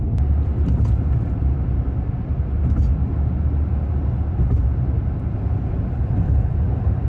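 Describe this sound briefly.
Steady low rumble of a car driving at highway speed, heard from inside the cabin: tyre and engine noise, with a few faint ticks.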